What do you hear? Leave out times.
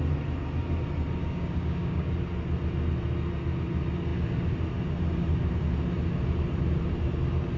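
Ship's deck crane running steadily while lowering a load, a constant low motor-and-hydraulic drone heard from inside the crane cab.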